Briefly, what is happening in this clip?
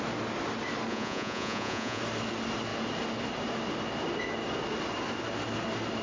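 New York City Subway R160B train running along the platform: a loud, steady rumble of wheels on rail with a low hum and a thin, high wheel squeal that comes and goes.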